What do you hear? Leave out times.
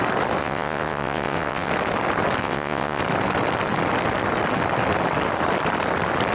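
DJI Phantom 4 quadcopter's propellers and motors running steadily in flight, heard at close range through a camera mounted on the drone itself, a loud unbroken rushing noise.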